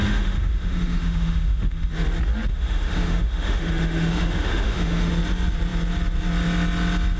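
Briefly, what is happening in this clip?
Race car engine pulling hard up a hill climb, with heavy wind and road rumble from a bumper-mounted camera close to the tarmac.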